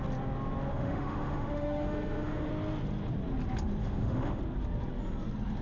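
Subaru EZ30 3.0-litre flat-six with aftermarket headers and exhaust, heard inside the cabin, pulling hard with its pitch climbing steadily, then coming off the throttle about two and a half seconds in; the note dips and rises again as the car brakes hard and shifts down for a corner.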